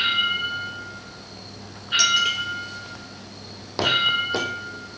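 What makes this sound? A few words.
bell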